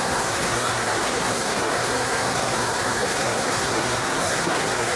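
Steady hiss of water running through a large aquarium's filtration, with a few faint ticks.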